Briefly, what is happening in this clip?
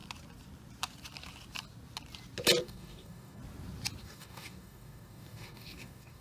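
Cardboard 2x2 coin holders being handled and shuffled in the hands: scattered light rustling and crinkling, with a few sharp clicks as the holders knock together.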